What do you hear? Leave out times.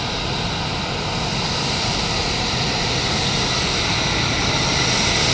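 Twin-engine F-15-type fighter jet taxiing past, its jet engines whining with a steady high tone over a rushing noise. The sound grows louder as the jet approaches and passes.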